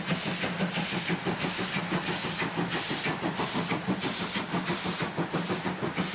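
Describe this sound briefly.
Steam-hauled special train behind class 50 locomotive 50 622 running.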